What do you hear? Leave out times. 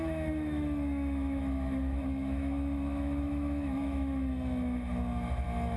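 BMW S1000RR's inline-four engine running steadily at mid revs.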